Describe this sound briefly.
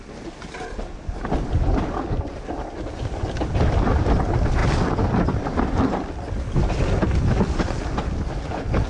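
Mountain bike riding a dirt singletrack: wind rushing over the camera's microphone, with tyres on the dirt and the bike rattling over bumps.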